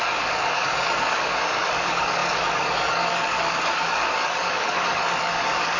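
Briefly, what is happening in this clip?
John Deere 8410T track tractor's six-cylinder diesel engine running steadily as it drives up the ramps onto a trailer.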